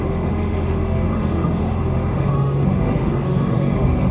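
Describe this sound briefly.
Truck engine running steadily under way, heard inside the cab.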